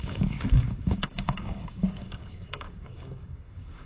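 Irregular knocks and clicks, with one heavy thump about three quarters of a second in.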